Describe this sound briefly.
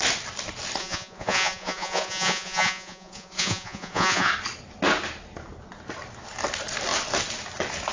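Trading-card box wrapping and packs crinkling and rustling as hands tear them open, in irregular bursts throughout.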